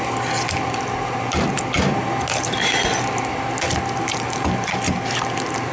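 A wire potato masher being pushed through boiled potatoes softened with butter and milk in a mixing bowl. It makes irregular wet, squelching strokes with short sharp knocks, about one or two a second.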